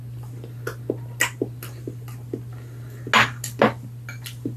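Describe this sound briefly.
Close-up eating sounds: small wet clicks of chewing soft cream cake.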